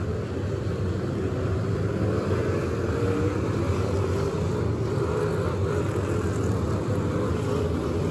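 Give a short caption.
A pack of figure-8 race cars with their engines running hard on track, many engines blending into one continuous loud drone. Its pitch wavers up and down as cars accelerate, lift and pass.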